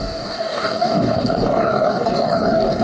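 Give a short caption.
Scuba diver breathing through a regulator underwater.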